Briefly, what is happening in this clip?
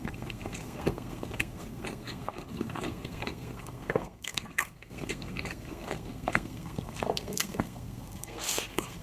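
Close-miked eating of soft bakery bread: bites and steady chewing, with many small wet mouth clicks and smacks.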